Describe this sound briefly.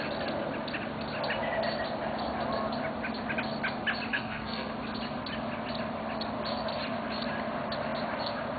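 Dusk bird chorus: Canada geese honking with American robins and other songbirds chirping, many short sharp chirps coming in clusters throughout.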